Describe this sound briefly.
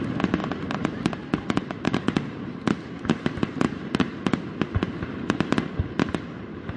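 Fireworks going off in quick succession.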